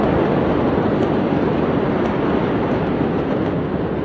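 Steady rushing roar of a large fire burning at the port warehouse, heard from a distance through a phone microphone, with a few faint scattered ticks.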